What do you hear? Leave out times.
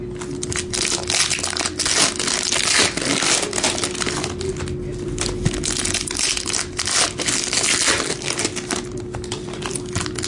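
Foil trading-card pack wrappers crinkling and tearing as packs are ripped open and the wrappers crumpled. The sound comes in repeated bursts with brief lulls.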